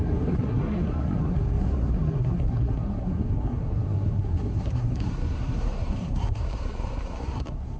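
Car engine and tyre rumble heard from inside the cabin while driving on a tarmac road, easing off gradually. A steady pitched tone with several overtones sounds for about three seconds from around the middle.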